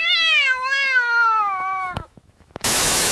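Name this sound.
cat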